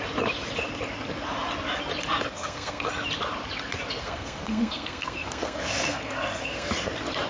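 Close-up mouth sounds of a person eating a boiled fertilized duck egg (balut): faint chewing clicks and lip smacks, with a short hummed "mm" about four seconds in.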